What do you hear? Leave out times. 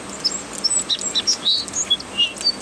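A songbird singing, out of sight.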